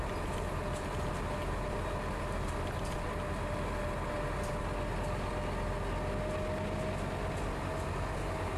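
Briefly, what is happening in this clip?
Scania CN270UB city bus under way, heard from inside the passenger cabin: a steady engine and drivetrain rumble with road noise, and a faint whine that rises slowly in pitch.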